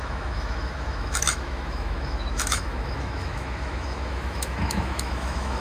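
Outdoor ambience at trackside: a steady low rumble, with five short sharp ticks scattered through it.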